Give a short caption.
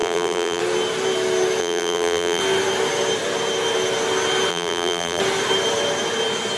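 Hoover WindTunnel Rewind upright vacuum cleaner running steadily as it is pushed over carpet and rugs: a constant motor tone over the rush of air.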